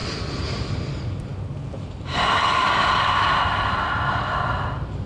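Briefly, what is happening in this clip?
A woman's deep, sighing exhalations through the mouth.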